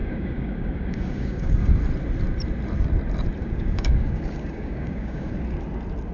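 Wind buffeting the camera microphone, a steady low rumble, with a single sharp click about three and a half seconds in.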